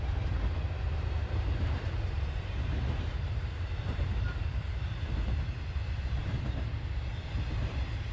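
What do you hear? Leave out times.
Intermodal freight train cars loaded with trailers and containers rolling past: a steady low rumble of wheels on rail with a regular beat of wheel clicks.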